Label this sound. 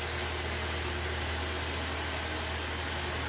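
hum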